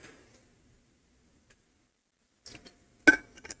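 Handling of an orange plastic water bottle after a drink: near silence, then a few faint clicks and one sharp click about three seconds in as the bottle is put away.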